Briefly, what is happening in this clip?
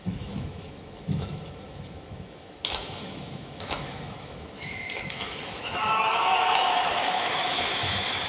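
Badminton rackets striking a shuttlecock in a rally.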